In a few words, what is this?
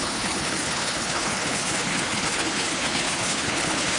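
river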